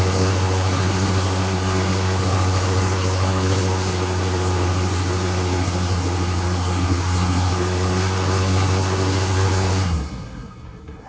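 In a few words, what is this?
airboat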